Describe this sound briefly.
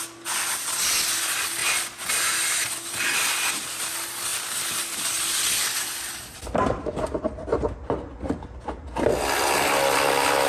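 Shop vacuum running steadily, its hose nozzle sucking dirt and debris from around a lawn tractor engine's cylinder and cooling fins.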